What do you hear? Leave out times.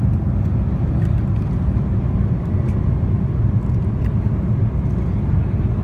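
Steady low rumble of a Boeing 777-300's cabin in flight: the even roar of engines and airflow heard from an economy seat.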